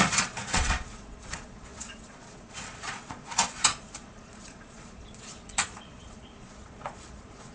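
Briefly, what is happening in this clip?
Utensil stirring and tossing shredded cabbage coleslaw in a stainless steel bowl: irregular scrapes and clinks of the utensil against the metal bowl.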